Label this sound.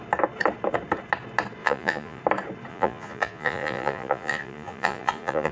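spoon and bowl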